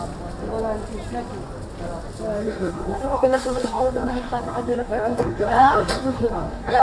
Fischgespräch. Markt Große Bergstraße. 31.10.2009 - Große Bergstraße/Möbelhaus Moorfleet
Imbiss zum Backhus/Markt Große Bergstraße